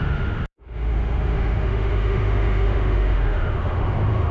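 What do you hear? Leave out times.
Motorcycle running along the road, its engine rumble mixed with wind and road noise, with a faint whine that slowly falls in pitch.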